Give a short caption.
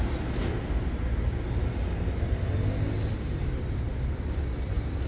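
Street traffic: a steady low rumble of vehicle engines, with one vehicle passing close by.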